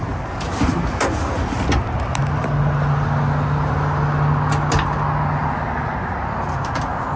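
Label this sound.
traffic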